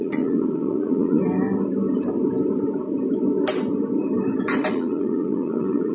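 Metal spoon clinking a few times against a ceramic bowl while stirring a mixture of egg and eggplant, with two quick clinks close together near the end. A steady low hum runs underneath.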